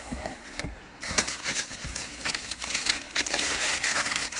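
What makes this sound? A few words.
tissue paper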